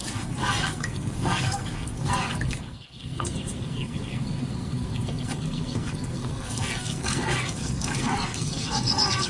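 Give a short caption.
A plastic slotted spatula stirring a thick milk-and-flour sauce in a pot, with repeated wet stirring strokes.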